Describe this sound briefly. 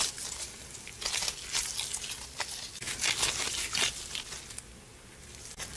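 Crumbly scone dough being broken apart and squeezed into rough balls by hands in disposable plastic gloves, with irregular crackling and crinkling of the gloves and plastic wrap and soft crunching of the dough.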